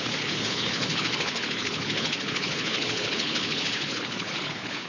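Soviet Mi-8 transport helicopter running on the ground: a steady, loud rush of turbine and rotor with a fast, even beat of the blades.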